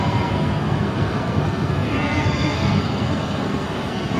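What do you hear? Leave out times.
E6 series Shinkansen (Komachi) electric train moving slowly along the station platform: a steady low rumble with faint high whining tones that come and go.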